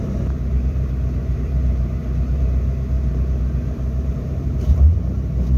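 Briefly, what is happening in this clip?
Off-road 4x4 engine idling steadily.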